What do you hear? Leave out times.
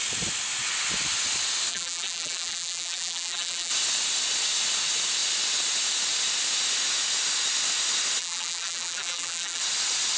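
Fiber laser cutting head cutting 10 mm copper plate: assist gas hissing steadily from the nozzle.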